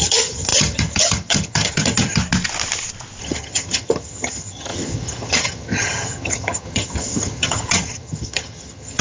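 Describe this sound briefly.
Hands handling silicone fidget toys on paper: pressing pop-it bubbles, picking up and setting down toys, in a string of light clicks, taps and rustles.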